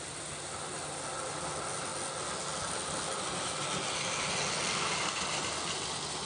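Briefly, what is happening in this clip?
Plarail battery-powered toy trains running on plastic track: a steady motor whir with the wheels running on the rails.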